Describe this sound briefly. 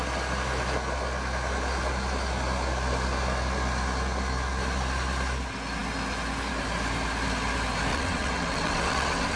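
Case IH 7140 Magnum tractor's six-cylinder diesel running as the tractor drives slowly, the engine speed shifting up and down a few times.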